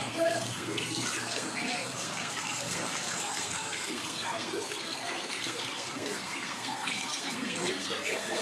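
Rain falling on a flooded street: a steady, even splashing of raindrops on standing floodwater.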